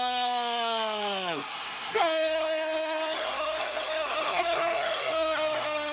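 A football commentator's long held goal cry, 'Gooool!', on one steady pitch that sags and breaks off a little under one and a half seconds in. After a short gasp he takes it up again on a slightly higher held note from about one and a half seconds in.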